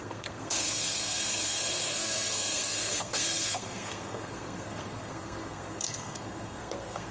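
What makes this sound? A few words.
power ratchet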